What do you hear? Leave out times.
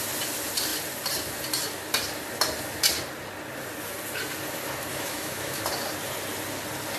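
Diced pork belly sizzling as it is stir-fried in a wok.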